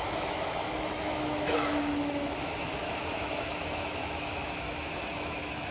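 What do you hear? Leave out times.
A Kawasaki–CRRC Sifang CT251 metro train running, heard from inside the car.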